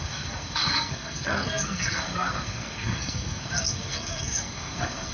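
Squirrel monkeys calling: two long, very high-pitched whistled peeps of about half a second each, each dropping in pitch at the end, with fainter short chirps between them.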